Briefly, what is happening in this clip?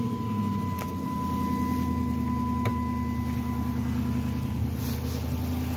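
2006 Chrysler 300 engine cold-started.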